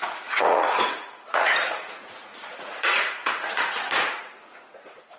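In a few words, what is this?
hand saw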